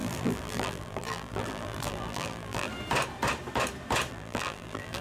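Cleaver chopping roast goose on a thick wooden chopping block: a quick run of sharp chops, about three to four a second, stopping about five seconds in. A steady low hum runs beneath.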